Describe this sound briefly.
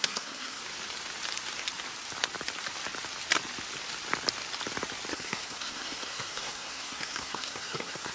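Steady rain falling on a tent: a constant hiss with many sharp taps of single heavy drops, growing a little heavier in the latter part.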